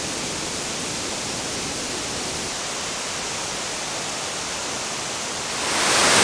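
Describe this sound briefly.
Steady rush of a mountain stream running over rocky rapids.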